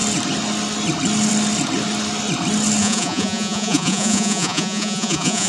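Home-made 3D printer working as a pen plotter: its stepper motors whine in short moves that jump in pitch every fraction of a second as the pen sketches, over a steady faint tone.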